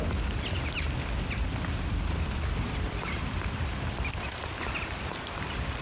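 Light rain falling, a steady hiss with scattered drop ticks over a low rumble.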